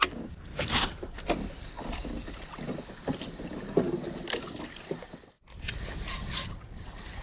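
Wind on the microphone and water around a small outrigger boat, with scattered knocks. In the last couple of seconds a Penn Battle II spinning reel is cranked, its turning clicking.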